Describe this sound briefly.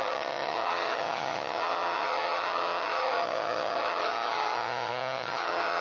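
Homelite 990G two-stroke chainsaw cutting through a log at full throttle, its engine note wavering up and down under load.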